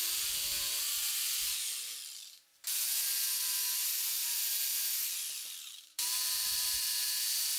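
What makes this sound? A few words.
jigsaw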